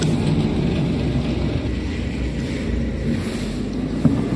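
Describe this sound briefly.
Wind buffeting the microphone outdoors at a fuel pump: a steady low rumble.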